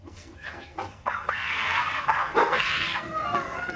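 Gorillas screaming: a few short sounds, then loud harsh screams from about one and a half seconds in, giving way to wavering, gliding calls near the end, in an aggressive clash between a young female and a silverback.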